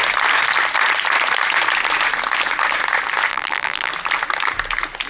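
Audience applauding: a dense patter of hand claps that thins out and fades away near the end.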